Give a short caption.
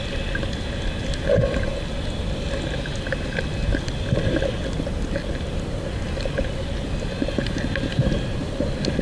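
Underwater sound picked up by a camera held just below the surface: a muffled wash of moving water with scattered sharp clicks.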